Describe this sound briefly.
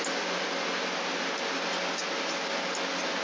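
Computer keyboard keys clicking now and then as code is typed, a few sharper clicks standing out over a steady hiss and low hum.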